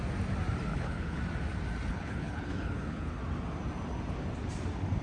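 Steady city traffic rumble, with a faint whine that rises and then falls in pitch through the middle.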